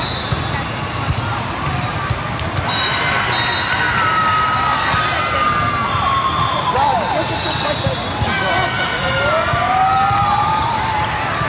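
Echoing ambience of a hall full of indoor volleyball courts: balls bouncing and being struck, a background of voices, and long gliding squeaks through the middle, typical of sneakers on sport-court flooring.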